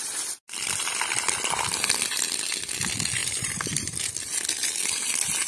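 Water from a garden hose splashing onto leaves and pouring over wet soil, a steady splashing hiss that cuts out for an instant about half a second in.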